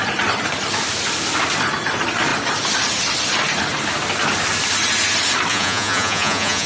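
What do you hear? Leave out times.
Paper takeaway-box carton erecting machine running: a continuous mechanical clatter with frequent sharp clacks and knocks over a steady low hum.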